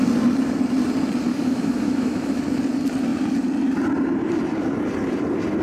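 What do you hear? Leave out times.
Diesel-fired foundry furnace burner lighting up with its blower on low.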